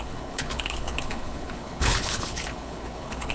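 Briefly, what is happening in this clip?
Typing on a computer keyboard.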